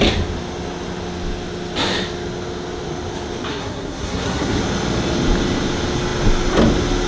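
CNC lathe humming steadily, with a few separate metallic clicks and clunks as the finished stainless drain plug is ejected into the parts catcher. Near the end, a sheet-metal parts-catcher drawer is pulled open with a clunk.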